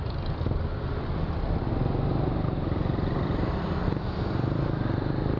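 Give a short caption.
Yamaha NMAX scooter running steadily at cruising speed, its engine drone mixed with riding noise.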